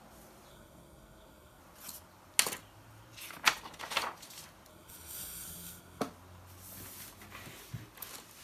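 A paper notebook page being turned over: crisp paper crackles and snaps, loudest about two and a half and three and a half seconds in, then softer rustling and a couple of light taps.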